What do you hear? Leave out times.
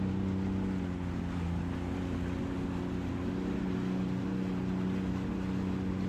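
Sea-Doo personal watercraft engine running at low speed on the water.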